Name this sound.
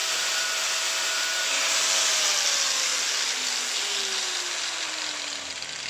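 angle grinder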